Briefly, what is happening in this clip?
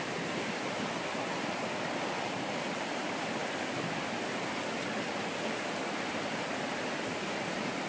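Steady rushing of flowing river water, an even hiss with no breaks or separate sounds.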